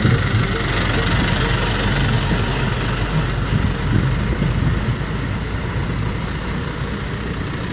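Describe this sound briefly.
Road traffic in a slow jam: cars, trucks and motorcycles idling and creeping along, engines running with a steady low rumble.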